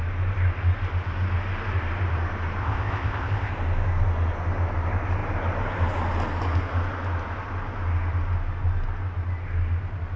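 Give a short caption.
City street ambience.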